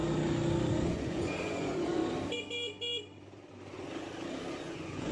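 Race GSR 125 motorcycle engine running steadily at low speed in a narrow lane. About two seconds in, an electric horn gives a quick run of short beeps.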